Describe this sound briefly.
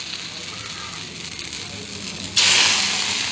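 Dosa batter sizzling on a hot tawa as a steel ladle spreads it out.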